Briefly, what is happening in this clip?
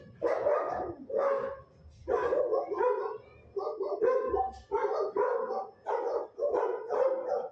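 Shelter dogs barking without let-up, short loud barks coming one after another, often overlapping.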